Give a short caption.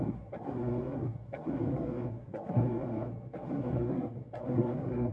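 Maytag Bravos MCT top-load washer agitating on a power wash cycle.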